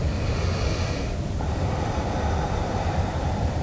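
A person's breath through the nose, close to the microphone, during the first second and a half, then only a low steady hum.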